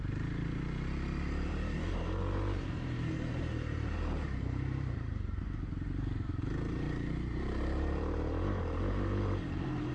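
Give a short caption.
2020 Kawasaki KLX300R's single-cylinder four-stroke engine running under way, its pitch rising and falling again and again as the throttle is opened and closed.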